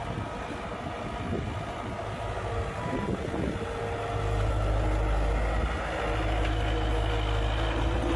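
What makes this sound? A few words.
heavy machinery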